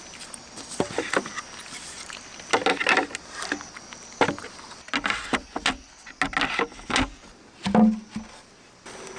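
Wooden slatted folding low table being unfolded and set up: irregular wooden knocks and clatters as the hinged frame and slats are moved, with a duller thump about seven and a half seconds in.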